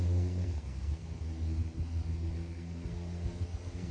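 An engine running: a steady low hum that is loudest at first, fades about a second in and carries on more weakly.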